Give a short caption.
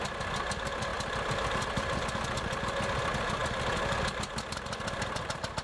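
Vintage farm tractor engine running.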